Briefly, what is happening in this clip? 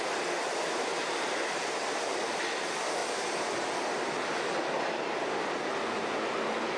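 New York City subway train moving through the station: a loud, steady rumble of steel wheels on the rails.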